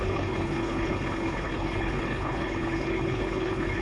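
Steady machine hum with a constant low tone, unchanging throughout.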